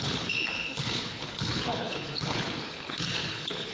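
Basketball being dribbled on an indoor court, a bounce roughly every three-quarters of a second, with sneakers squeaking briefly on the floor as players run.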